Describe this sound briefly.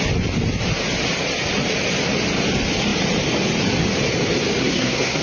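Strong wind rushing steadily over the microphone, mixed with the wash of waves around moored boats, as in a typhoon storm.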